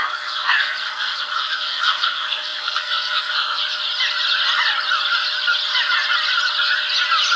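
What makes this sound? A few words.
geese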